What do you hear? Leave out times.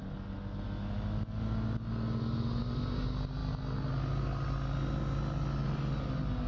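Rotax engine of a Quad City Challenger ultralight running as the aircraft taxis in a ground turn.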